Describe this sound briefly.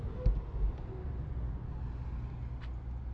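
Steady low machine rumble, like an engine or motor running.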